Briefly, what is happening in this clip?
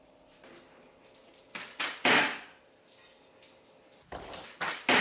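Plastic water bottle thudding onto a wooden table in bottle-flip attempts.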